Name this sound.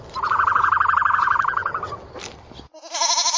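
goat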